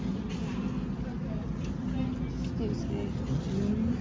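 Steady low rumble of store background noise picked up by a handheld phone while walking, with faint voices and a few light clicks near the end.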